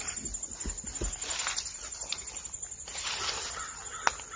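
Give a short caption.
Insects trilling steadily at a high pitch.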